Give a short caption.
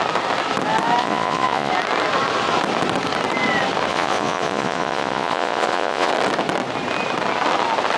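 Large fireworks display: shells bursting overhead in a dense, continuous crackle, with many sharp bangs throughout.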